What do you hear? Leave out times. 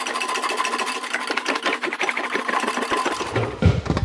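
English wheel rolling a sheet-metal panel back and forth.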